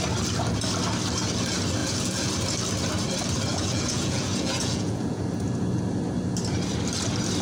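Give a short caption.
Wire whisk beating a thin milk-based white sauce in a saucepan: a rapid, continuous scratching and clicking of the wires against the pan, whisked fast to keep lumps from forming.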